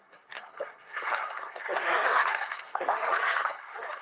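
Feet wading into a shallow, rocky creek, the water sloshing and splashing with each step, with louder surges about two seconds and three and a half seconds in.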